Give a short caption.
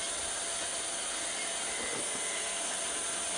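Roomba robot vacuum running, heard from on top of it: a steady whir of its vacuum motor and brushes, with a few short knocks.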